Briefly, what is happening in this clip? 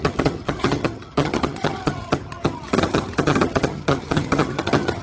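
Aerial fireworks display: a dense, continuous crackle of bursting shells and firecrackers.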